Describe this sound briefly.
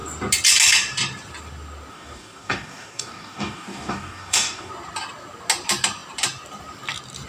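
Light metallic clicks and taps, irregular and scattered, as a small screw is fitted by hand into a stainless steel shoe-rack frame.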